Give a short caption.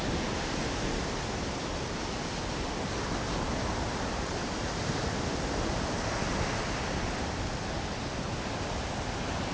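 Ocean surf breaking and washing up a sandy beach: a steady rush of waves with no distinct events.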